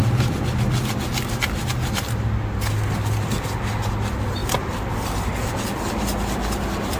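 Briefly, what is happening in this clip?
A bristle wheel brush scrubbing a wet, soapy car wheel, a scratchy rustle of bristles against the rim and spokes with occasional small clicks, over a low steady hum.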